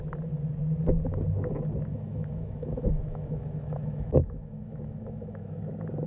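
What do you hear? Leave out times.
Muffled underwater sound from a submerged action camera.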